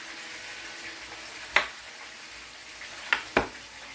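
Kitchen knife slicing carrot planks, striking the wooden cutting board three times: once about two seconds in, then twice close together near the end. A steady hiss runs underneath.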